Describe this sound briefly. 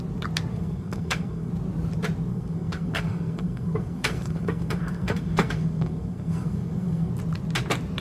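Irregular sharp taps and clicks of hands and fingers striking each other during signing, over a steady low hum.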